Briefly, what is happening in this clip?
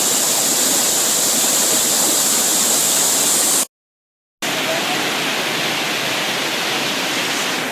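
Yeh Hoo waterfall pouring into a rocky stream: a steady, loud rush of falling and flowing water.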